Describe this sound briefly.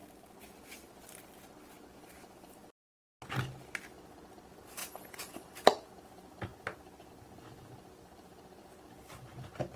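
Fingers stirring and squishing glitter glue slime in a clear bowl, with irregular taps and scrapes against the bowl's sides.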